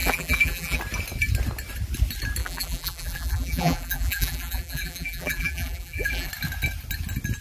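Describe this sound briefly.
Hunting hound's collar bell jingling on and off as the dog works through tall dry grass, with rustling and crackling of the dry stalks.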